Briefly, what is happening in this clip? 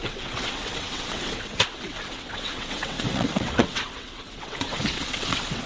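People wading and pushing through reeds and brush in a marsh: rustling stems, footsteps and water sloshing, with a few sharp knocks.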